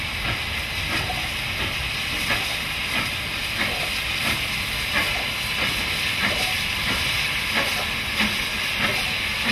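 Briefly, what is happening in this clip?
Canadian Pacific 2816, a 4-6-4 Hudson steam locomotive, working past with a train.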